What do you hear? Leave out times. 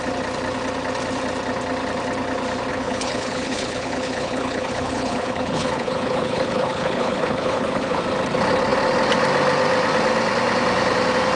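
The 11-litre straight-six diesel of a 1994 Scania CN113CLL city bus, heard from inside the cabin as the bus drives.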